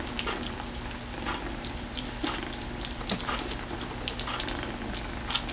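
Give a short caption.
Kitten licking and smacking soft wet food off a plastic spoon: faint, irregular little wet clicks of its tongue and mouth.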